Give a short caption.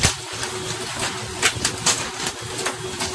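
A pole-and-line tuna boat at work: a steady hum with one constant tone under a hiss of water spray, broken by frequent sharp, irregular slaps as hooked tuna are flung onto the deck.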